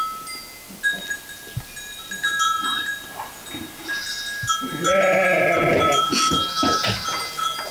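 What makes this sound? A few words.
sheep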